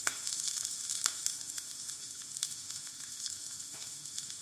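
Chopped onions sizzling and crackling in hot oil in a small metal pot, just added to the oil. There is a steady hiss full of fine pops, with a few sharper clicks near the start.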